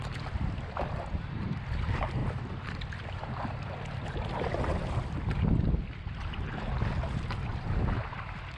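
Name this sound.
wind and water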